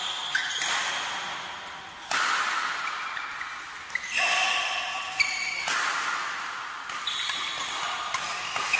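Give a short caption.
Badminton rally.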